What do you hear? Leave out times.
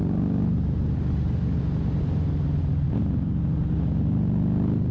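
Motorcycle engine running under way, recorded on the moving bike with wind noise over it. Its pitch rises and falls several times as it accelerates and eases off through the bends.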